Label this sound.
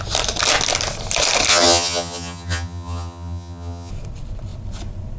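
card pack wrapper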